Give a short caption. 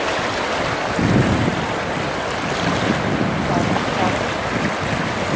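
Wind buffeting the microphone over the steady wash of surf on a beach.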